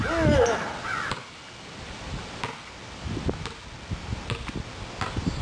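A brief wavering cry near the start, then a basketball bouncing several times on a concrete driveway with short sharp smacks.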